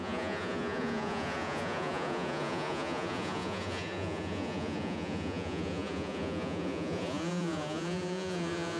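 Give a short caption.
Small two-stroke chainsaw cutting the tree.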